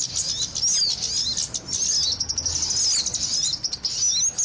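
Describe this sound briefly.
Dense chattering of many small songbirds, rapid high chirps overlapping without a break: a bird-lure recording of the kind hunters play to draw small birds in.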